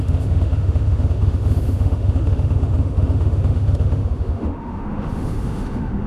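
Motorcycle engine running steadily under way, its firing pulses dense and even. About four and a half seconds in, the engine note drops and quietens as it eases off.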